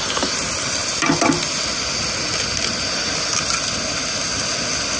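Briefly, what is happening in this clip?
Diced red peppers sizzling in a divided frying pan, stirred with a metal fork that knocks against the pan now and then in sharp clicks.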